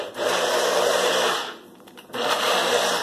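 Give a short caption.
A NutriBullet personal blender runs in three short pulses.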